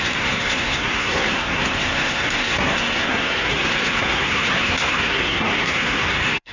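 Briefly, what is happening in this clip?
Electric arc welding of a steel support post onto the excavator's counterweight chassis: a steady crackling sizzle with small pops.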